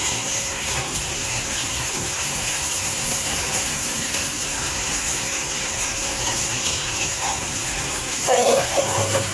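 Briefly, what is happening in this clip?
Light rain falling with a steady hiss.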